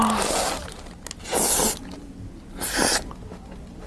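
Close-miked eating: a bite into a large burger and chewing, heard as three short crunchy, rustly bursts, with a brief hummed 'mm' at the very start.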